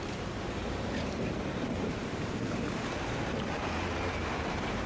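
A Shizuoka Railway 1000 series electric train running slowly away, a steady rumble of wheels and motors mixed with street traffic noise.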